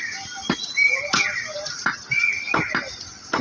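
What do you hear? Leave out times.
Cleavers chopping goat meat and bone on wooden log chopping blocks.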